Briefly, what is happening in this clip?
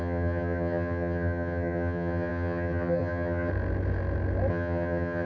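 40 hp outboard motor running steadily at speed, pushing a small boat through the water: a constant low drone and hum. A few faint short chirping sounds come through over it.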